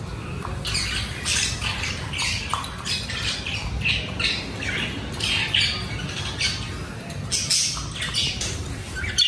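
Budgerigars chattering and squawking in a run of short, high-pitched calls that starts about half a second in.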